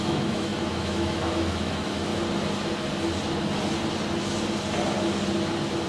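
Traction elevator car in motion, heard from inside the car: a steady machine hum with a few held tones and ride noise.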